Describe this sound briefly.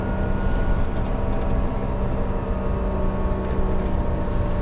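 Interior sound of a Mercedes-Benz OC500LE bus under way: a steady drone from the engine, drivetrain and air-conditioning over road rumble.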